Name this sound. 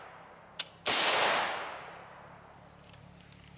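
rifle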